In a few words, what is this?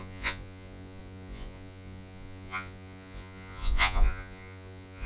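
computer keyboard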